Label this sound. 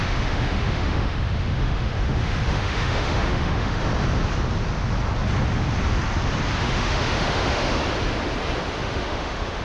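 ocean surf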